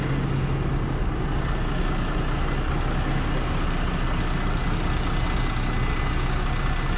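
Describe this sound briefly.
City street traffic: cars and heavier vehicles passing in a steady stream.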